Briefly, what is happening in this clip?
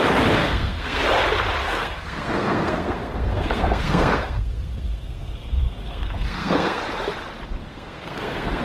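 Ocean surf washing onto a beach.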